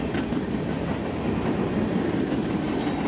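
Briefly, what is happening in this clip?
Two blasts of an EMD SD60 diesel locomotive's air horn at a grade crossing.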